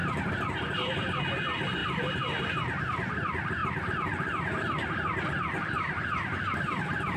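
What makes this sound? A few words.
car alarm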